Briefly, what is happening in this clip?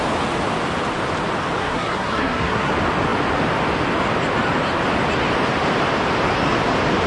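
Surf breaking and washing up a sandy beach, a steady rush of noise, with wind blowing on the microphone.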